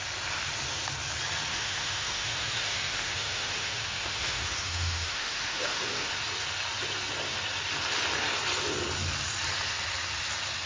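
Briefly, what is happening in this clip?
Dried meat, green beans and peppers sizzling steadily as they stir-fry in a pan.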